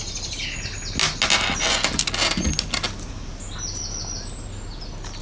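Sheet of glue dots on its plastic backing crackling and rustling as it is handled, with a sharp click about a second in. A few faint high chirps follow about four seconds in.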